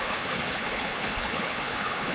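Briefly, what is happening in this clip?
Steady rushing of running water, like a mountain stream.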